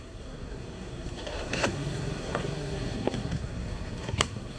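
Hands handling and opening a cardboard box: rubbing and scraping of the cardboard flaps with a few sharp clicks and taps. A low steady hum rises in the background for a second or so in the middle.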